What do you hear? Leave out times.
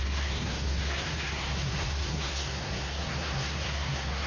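Heavy rain falling steadily on a courtyard and potted plants, with water spilling off the roof edge.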